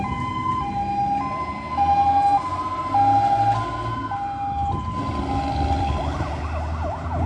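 Fire engine siren sounding a two-tone hi-lo pattern, switching between two pitches about every half second. About six seconds in it changes to a fast rising-and-falling yelp. Two louder, deep blasts come about two and three seconds in, over a low engine rumble.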